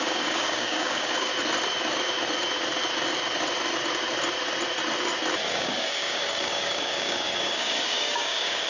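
Electric hand mixer running steadily with a thin high whine, its beaters whipping egg whites in a glass bowl while hot sugar syrup is drizzled in for nougat.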